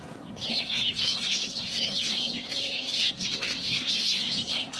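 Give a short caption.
Many small birds chirping densely and continuously, with quick high chirps overlapping throughout and fainter lower notes beneath.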